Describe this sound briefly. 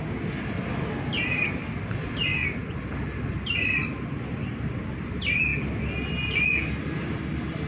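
A young chick peeping.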